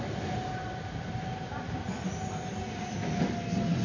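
Naples Metro Line 1 train running on the track, heard from on board: a steady low rumble of wheels and running gear, with a thin high whine held steady. A fainter, higher squeal joins about halfway through.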